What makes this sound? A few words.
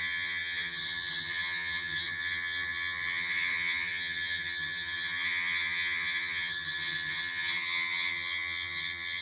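frog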